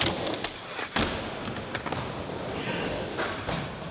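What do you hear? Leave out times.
Skateboard wheels rolling on concrete ramps and flat ground, broken by repeated sharp clacks and thuds of tail pops, board flips and landings.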